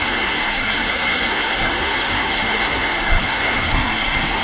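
Whitewater rapids rushing over boulders, a steady hiss. A short low thump about three and a half seconds in, and a few smaller ones after it.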